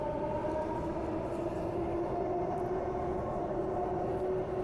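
Bombardier B-series electric multiple unit train running, its traction motors whining in several steady tones that drift slowly in pitch over the rumble of the wheels on the rails.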